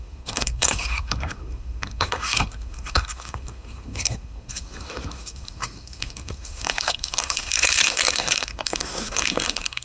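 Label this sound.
foil wrapper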